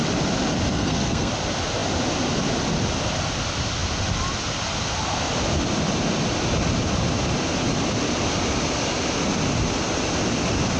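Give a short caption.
River cascades and a waterfall, white water rushing over rock ledges: a steady, loud rush of water.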